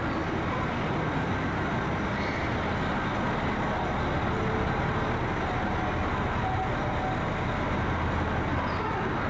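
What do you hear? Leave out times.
KiHa 261 series diesel train's engines running as it rolls into the platform and slows to a stop, a steady loud din.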